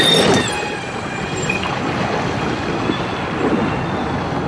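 A short loud rush of noise in the first half second, then the faint steady wash of a kayak running under a small electric outboard, the Ultralight 403AC, with a faint high tone that comes and goes.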